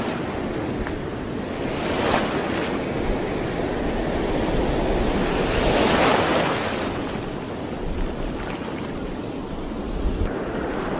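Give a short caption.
Sea waves washing, with wind buffeting the microphone.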